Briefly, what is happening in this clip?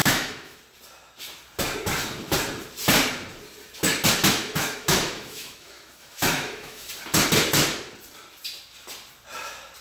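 Boxing gloves striking a TITLE 3-in-1 wall-mounted heavy bag, the hits landing in quick combinations of several punches with short pauses between.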